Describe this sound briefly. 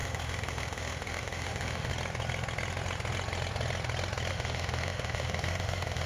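A dune buggy's rear-mounted engine idling steadily.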